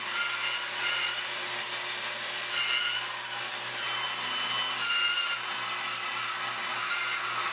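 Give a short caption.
Bandsaw running and ripping thin strips from a wood board, a steady saw noise.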